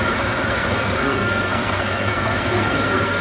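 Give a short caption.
Pork intestines (bulaklak) deep-frying in a pan of oil: a steady, dense sizzle and crackle of bubbling fat. A thin, steady high tone and a low hum run under it.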